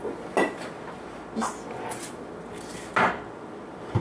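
Metal cake pans clanking against the oven's wire rack as they are set in and the rack is slid: several separate knocks and clanks, the loudest a little past three seconds in.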